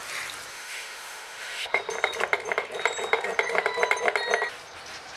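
Water spraying onto a bicycle's steel disc brake rotor, then about two seconds in a stiff brush scrubs the rotor for nearly three seconds, a rapid metallic chatter with the rotor ringing.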